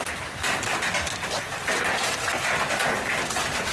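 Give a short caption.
Aluminium foil crinkling and tearing in many short, irregular crackles as it is cut and pulled open from a roast with a knife and tongs.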